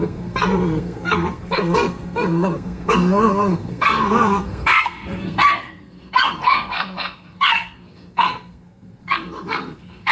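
Dogs barking and growling: a string of short, wavering growly barks about every half second, then from about five seconds in, sharper, higher single barks coming irregularly, roughly two a second.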